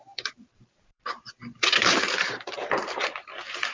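Paper pages of a picture book rustling as they are leafed through, starting about two seconds in, with a few small handling clicks before it; faint.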